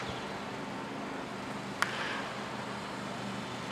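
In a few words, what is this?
baseball bat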